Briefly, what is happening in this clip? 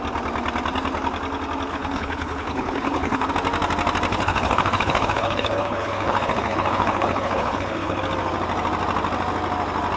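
Vladimirets T-25 tractor's two-cylinder air-cooled diesel running under load while ploughing, heard from the driver's seat with a steady, even firing beat.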